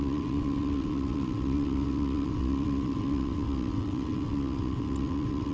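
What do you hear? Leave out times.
A steady hum holding a few constant tones, unchanging in level throughout.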